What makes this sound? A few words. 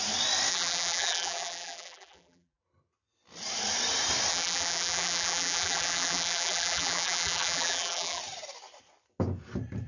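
electric drill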